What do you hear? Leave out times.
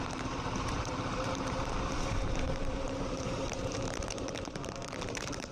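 Heavy rain and the noise of a vehicle driving on a wet road, with many small crackles from raindrops.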